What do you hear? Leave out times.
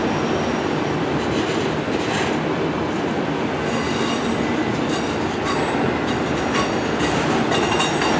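Empty autorack cars of a freight train rolling past on a curve: a steady rumble and clatter of steel wheels on the rails.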